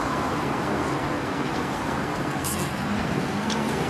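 Steady outdoor traffic noise with a low engine hum, and a brief hiss about two and a half seconds in.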